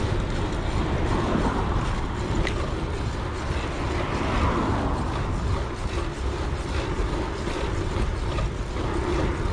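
Wind buffeting an action camera's microphone while riding a gravel bike on tarmac, mixed with tyre noise, with a low steady hum joining near the end.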